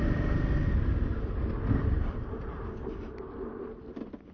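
Honda XL650V Transalp's V-twin engine running low and dying away, its sound fading until it falls nearly silent near the end: the engine has stalled.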